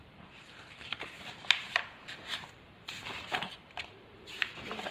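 Pages of a paperback textbook being flipped by hand: a quick run of crisp paper rustles and flaps starting about a second in.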